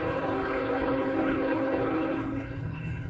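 Air horn of a BNSF diesel freight locomotive blowing one long, loud blast that fades about two seconds in, as the train approaches. The locomotives' engines keep up a steady low drone beneath it.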